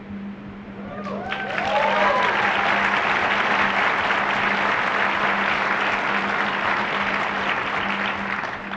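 Audience applauding, with a few whoops at the start. The clapping swells about a second in, holds, and dies away near the end.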